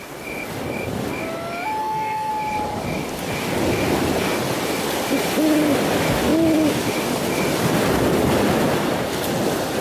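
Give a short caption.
Surf-like rushing noise that swells and ebbs.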